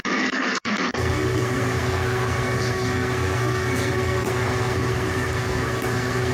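Steady mechanical hum with a constant low tone. The sound cuts out for an instant twice in the first second.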